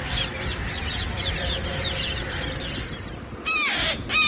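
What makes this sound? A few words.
crow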